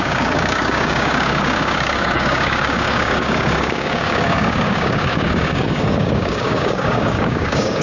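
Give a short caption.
Valmet 702 tractor's diesel engine running steadily as it pushes snow with its front loader.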